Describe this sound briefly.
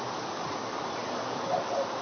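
Honeybees flying around a hive entrance: a steady hum, with individual bees buzzing close by again and again, their pitch wavering as they pass.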